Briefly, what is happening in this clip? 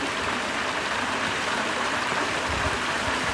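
Water of an ornamental cascade fountain pouring in a sheet over a stone wall and splashing into a shallow channel: a steady rush and splash. A few soft low thumps come through now and then.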